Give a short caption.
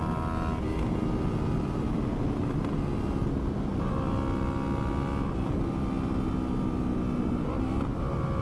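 Yamaha R3 parallel-twin motorcycle engine running steadily at riding speed, its pitch stepping several times as gears change. A constant rush of wind noise lies underneath.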